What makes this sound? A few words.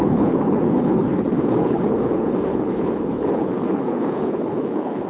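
wind and water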